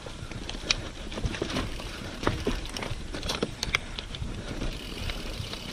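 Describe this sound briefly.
Specialized Stumpjumper mountain bike riding over rocky singletrack: a steady rumble of tyres on stones with frequent clattering knocks and rattles from the bike, and wind buffeting the camera microphone.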